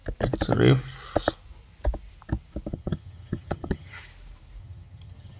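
Computer keyboard typing: irregular short keystroke clicks, some in quick runs, as code is typed. A short vocal sound comes about half a second in.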